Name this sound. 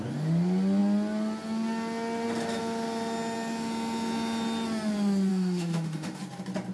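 juicer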